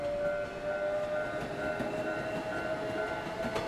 Xuejin Rd., Wujie Township - railroad crossing
At railroad crossing, Close to the track, Traffic Sound, Trains traveling through
Zoom H6 MS+ Rode NT4
Yilan County, Taiwan